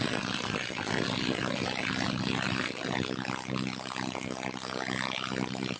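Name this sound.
impact driver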